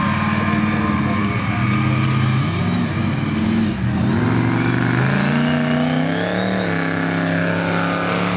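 Mega mud truck's engine running hard under throttle, its pitch climbing in steps through the middle, then dropping quickly as the truck passes close near the end.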